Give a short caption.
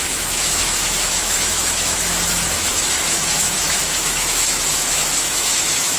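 Steady rain with an even hiss.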